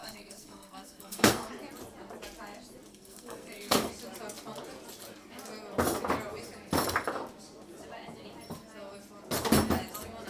Schwäbisch Gmünd, Germany - Gmuend Tech Student Lounge